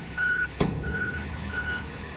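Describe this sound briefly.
Diesel engine of a Mack dump truck running while its raised bed tips out gravel.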